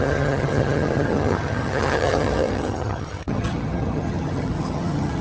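Vintage PCC electric streetcar running on its rails, a steady rumble heard from aboard the car. After a sudden cut about three seconds in, a PCC streetcar rolls past close by in street traffic, its low rumble growing louder and loudest near the end.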